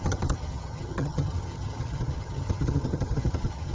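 Computer keyboard typing: a quick run of keystrokes at the start, a single sharp one about a second in, and a longer run of keystrokes near the end.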